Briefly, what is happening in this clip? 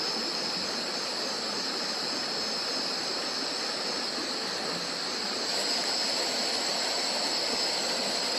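Stream water flowing and trickling.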